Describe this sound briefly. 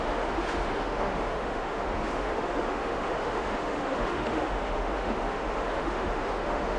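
Steady rush of flowing river water.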